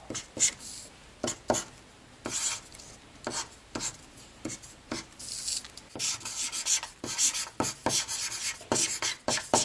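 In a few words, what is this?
scratching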